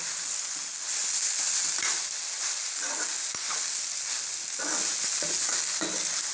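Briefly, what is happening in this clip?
Cut okra frying in oil in a kadai while a metal spoon stirs and scrapes through it, mixing in the dry spices. A steady sizzling hiss runs under irregular scrapes of the spoon against the pan.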